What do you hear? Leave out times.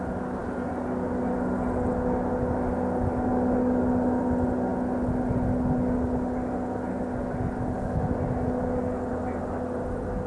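Diesel locomotive engine running steadily, a constant low drone with a steady pitched hum that swells and fades slightly.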